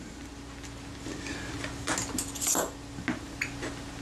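A few light metallic clicks and ticks, mostly in the second half, as steel tweezers handle a small pin against a metal camera mount ring. A faint steady hum runs underneath.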